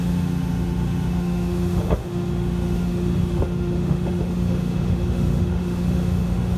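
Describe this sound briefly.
Speedboat engine running steadily at speed, with wind and rushing water and a few short thuds.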